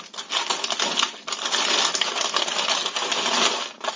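A hand rummaging through and breaking dry, oven-baked pea crumble on parchment paper: a dense crackling rustle of crunching crumbs and crinkling baking paper.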